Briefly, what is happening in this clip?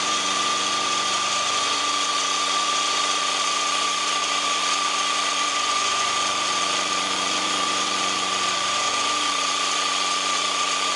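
Industrial Hobbies manual milling machine running.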